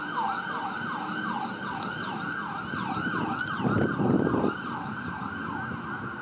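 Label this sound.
siren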